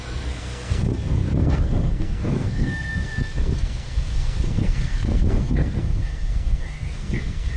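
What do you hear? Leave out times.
Birds chirping again and again in short, quick calls over an uneven low rumble that rises and falls.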